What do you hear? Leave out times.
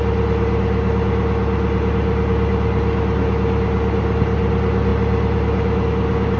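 A narrowboat's engine running steadily while under way at cruising pace, a constant hum with a strong steady tone.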